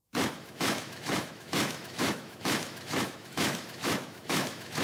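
Rock backing track starting suddenly about a third of a second in with its intro: a noisy, sharp hit repeated evenly a little over twice a second.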